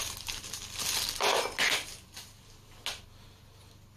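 Clear plastic zip-lock bag crinkling and crackling in the hands, with two louder crackles about one and a half seconds in, then a single light click about three seconds in.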